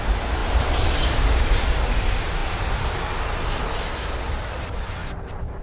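Wind buffeting the microphone: a steady low rumble with a broad hiss over it.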